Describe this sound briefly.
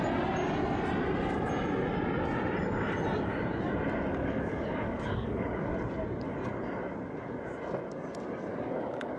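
Turbine-powered radio-control model jet flying past overhead.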